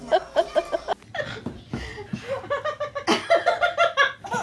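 A person laughing hard in quick repeated bursts, about five a second, that stop a little over a second in. Irregular voice sounds follow.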